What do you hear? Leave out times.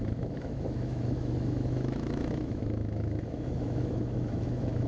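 ATV engine running while being ridden over rough dirt and grass, holding a fairly steady speed with small changes in engine pitch.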